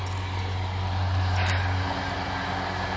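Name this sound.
engine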